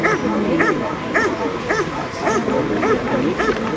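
German Shepherd dog giving short, high yips and whines over and over, about two a second.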